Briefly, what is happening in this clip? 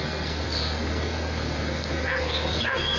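Scattered short animal calls, a few brief yips and high chirps, over a steady low hum.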